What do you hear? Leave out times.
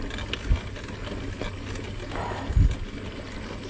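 Mountain bike rolling along a rough dirt and grass singletrack: a steady noise of tyres and riding, with scattered low thumps and rattling clicks as the bike goes over bumps.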